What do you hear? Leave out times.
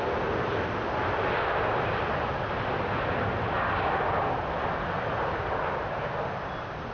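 Boeing 777 twin-engine jet airliner taking off at full thrust.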